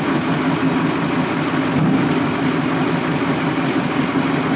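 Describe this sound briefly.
Truck engine idling steadily while the hydraulic hoist lets an end-dump trailer's box down, with a few brief knocks.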